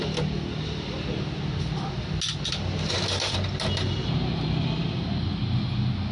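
A handful of sharp little metallic clicks midway through, as fine tweezers touch and lift the small steel plate and pins on a disassembled Denso 2KD common-rail injector held in a vise. A steady low hum runs underneath.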